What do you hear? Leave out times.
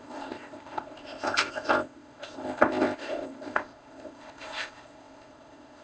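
Pipe clamps being adjusted and tightened on a glued-up wooden tabletop.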